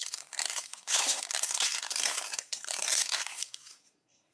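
Foil wrapper of a hockey card pack crinkling and crackling as it is opened by hand, for about three and a half seconds, then stopping.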